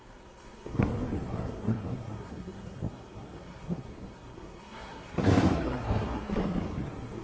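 Thunder rumbling over a steady hiss of rain, with two loud peals, one about half a second in and a louder one about five seconds in, each rolling off over the next couple of seconds.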